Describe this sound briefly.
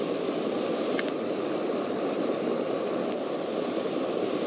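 Steady cabin noise of a single-engine Cessna in cruise flight: the engine and propeller heard as an even rushing hiss.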